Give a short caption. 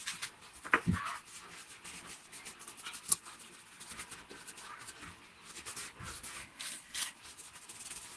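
A cloth rag rubbing over a wooden knife handle, a faint scratchy rubbing, with three soft knocks as the cleaver is shifted on the concrete floor.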